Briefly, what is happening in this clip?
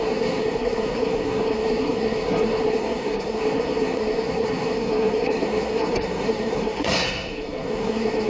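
Steel channel and angle pieces knocked and set down on a steel workbench.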